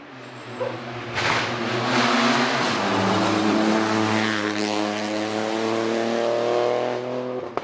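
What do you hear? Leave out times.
Rally car engine revving hard through the gears as the car approaches and passes.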